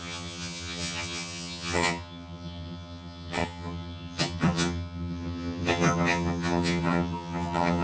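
Scattered clicks and knocks of kitchen handling, utensils and dishes being set down and moved, over a low steady background.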